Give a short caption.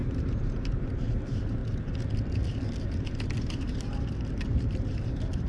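Steady low rumble of wind buffeting the microphone.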